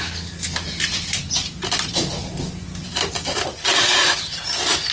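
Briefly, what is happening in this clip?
Paint bucket being wrenched and torn away from a freshly cast concrete stove.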